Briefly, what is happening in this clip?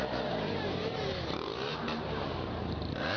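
A BMW F800GS parallel-twin engine with a cut-down open exhaust running at low speed.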